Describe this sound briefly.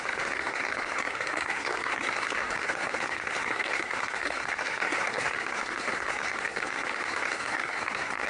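Audience applauding: dense, steady clapping of many hands that starts abruptly and keeps up without a break.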